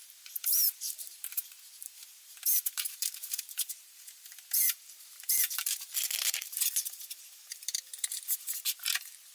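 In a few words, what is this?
cabinet door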